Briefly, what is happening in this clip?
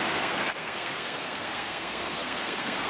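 Heavy hurricane rain pouring down steadily in a dense hiss.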